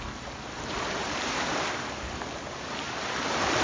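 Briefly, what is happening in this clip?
Small waves breaking and washing up a sand beach.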